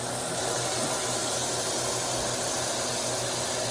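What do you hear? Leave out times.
Steady sizzle of food frying in pans on a stovetop: a bread roll toasting in melted butter and bacon in hot grease.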